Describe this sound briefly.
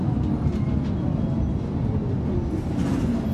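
Gothenburg M29 tram heard from inside, running and braking into a stop.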